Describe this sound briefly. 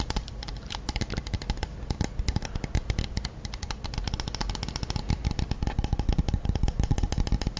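Fingernails tapping and scratching on a pump-top cosmetic bottle held close to the microphone.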